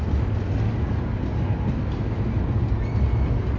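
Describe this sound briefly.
Empty intermodal well cars of a freight train rolling past.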